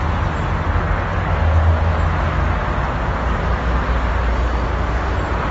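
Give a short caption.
Steady rushing of the River Wharfe's shallow flow, with wind rumbling on the microphone.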